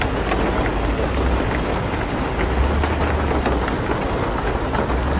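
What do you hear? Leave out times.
Steady rain-like ambient noise with many small drop ticks, and a low rumble that comes and goes underneath.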